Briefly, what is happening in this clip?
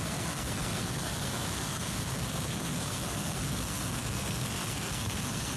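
Waterfall heard from right beside where it falls.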